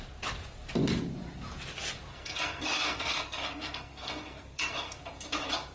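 Heavy battery cables and terminal hardware being handled at an inverter's battery terminals on a workbench: one loud knock about a second in, then scraping, rubbing and light clicks.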